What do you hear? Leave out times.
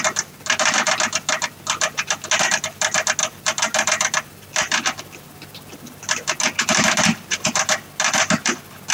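Pet rats scrabbling about a plastic cage with wood-shaving bedding.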